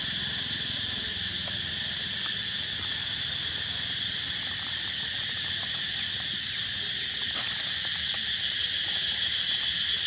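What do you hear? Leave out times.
Steady, high-pitched drone of an insect chorus.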